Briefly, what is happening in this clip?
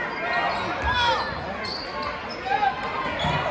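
Basketball being dribbled on a hardwood gym floor, with short high sneaker squeaks and the voices of a crowd in the stands.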